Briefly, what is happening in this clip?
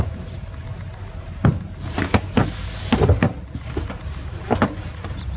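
Footsteps crunching in fresh snow.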